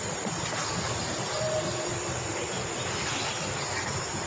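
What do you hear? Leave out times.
Steady high-pitched drone of insects.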